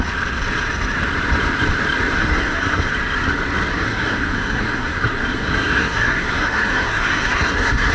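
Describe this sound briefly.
Strong wind buffeting a body-worn camera's microphone: a loud, steady rumble that turns choppier.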